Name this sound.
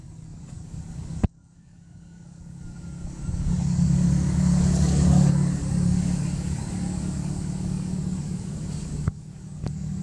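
car engine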